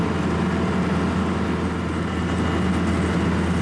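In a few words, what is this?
boat engine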